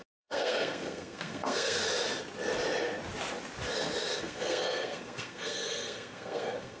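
A cat's noisy breathing close to the microphone: a snuffly hiss repeating about once a second, starting after a brief break near the start.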